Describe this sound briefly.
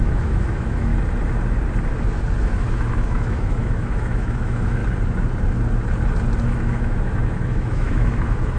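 Car driving along a town road, heard from inside the cabin: a steady low rumble of engine and tyre noise.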